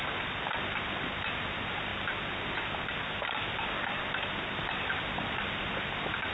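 Metal thurible swung on its chains, the chains clinking against the censer in a string of irregular sharp clicks, with a quick cluster about halfway through: the incensing of the Book of the Gospels before the Gospel is read.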